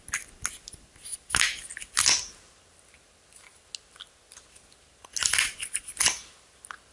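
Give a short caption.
Small plastic makeup containers being opened and worked over a glass dish of clear slime: clusters of sharp clicks, crackles and crunches as the makeup is broken out.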